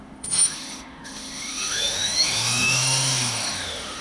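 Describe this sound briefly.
A brushless RC motor with a propeller, driven through an ESC by a servo tester, spins up.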